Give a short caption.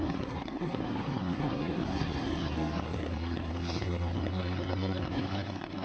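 Ford Transit van's 170 hp diesel engine running steadily under way at track speed, heard from inside the cab with road and wind noise.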